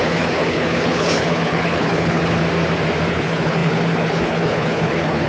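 Electric box fans running: a steady rush of air over a constant low motor hum.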